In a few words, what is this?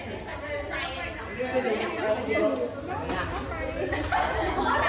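crowd chatter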